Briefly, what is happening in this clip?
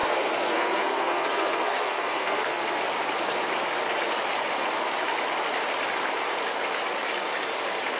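Steady, even hiss of background noise with a few faint ticks.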